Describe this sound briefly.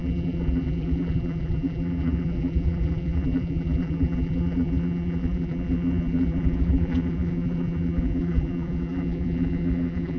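Airbus A321 cabin noise during the climb after takeoff: jet engines and airflow making a loud steady rumble with several steady whining tones above it.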